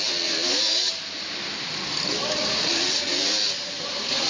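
125cc motocross bike engine revving up and down as the throttle is worked through the turns, heard close from a camera on the bike. The throttle is chopped briefly about a second in and again near the end.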